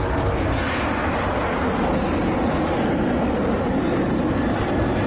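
Boeing 737's twin turbofan engines at takeoff thrust as the airliner lifts off and climbs out, a loud, steady jet roar.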